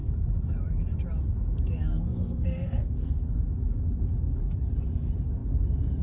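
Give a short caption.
Car cabin road noise: a steady low rumble of the engine and tyres rolling slowly over a gravel road.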